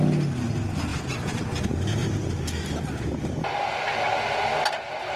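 Off-road race truck engine revving up and down as the truck drives past on dirt, with crackles and rattles. About three and a half seconds in, the sound switches to the engine's steady drone heard from inside the cab, with a constant whine.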